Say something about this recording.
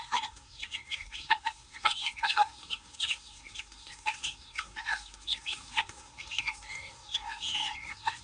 Soundscapes > Nature
Pintades Donzy Le National
A bunch of guinea fowls emitting their strange chuckles. Arguing at ~ 3'50. Recorded at Donzy-Le-National, Bourgogne, France, may 2025 EM272 mics.
chuckle, farm, guinea-fowl, pintade